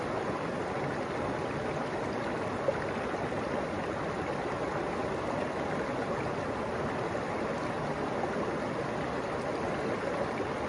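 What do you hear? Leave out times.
Shallow mountain stream flowing over a bed of rocks and pebbles: a steady rush and babble of water.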